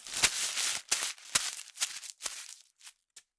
A sheet of paper is scrunched up into a ball in this sound recording
ball, crumpled, paper, scrunched, wastepaper